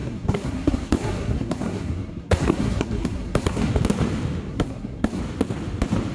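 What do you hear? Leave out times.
Kerala temple fireworks (vedikettu).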